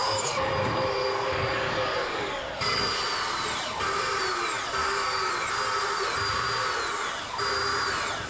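Power drill driving self-tapping screws into sheet-steel seams, in a string of short runs that each wind down with a falling whine. It stops abruptly near the end.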